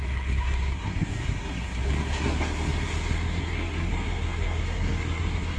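ACE mobile crane's diesel engine running steadily while it works the boom, its low note shifting slightly about a second in.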